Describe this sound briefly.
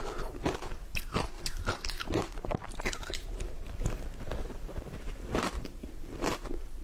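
Close-up crunching of matcha-dusted ice being bitten and chewed, a fast, unbroken run of crisp crunches.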